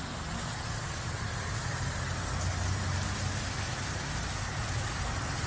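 Road traffic: a steady low rumble of engines and tyres that swells slightly around the middle.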